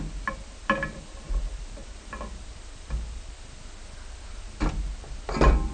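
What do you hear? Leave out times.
Scattered metallic clinks and knocks with a short ring, steel tools and U-joint parts being handled and struck during driveshaft U-joint work.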